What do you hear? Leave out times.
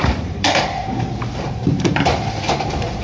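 Screwdriver prying at the sheet-metal frame of an electric heater to force the pinned front grille loose: sharp metallic clicks and scrapes.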